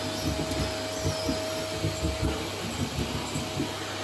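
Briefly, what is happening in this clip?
A few clicks and knocks as plugs are pushed into a wall extension lead.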